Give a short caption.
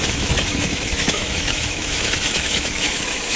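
Mountain bike rolling downhill over grass: a steady mix of low tyre rumble, bike rattle and a hissing rush.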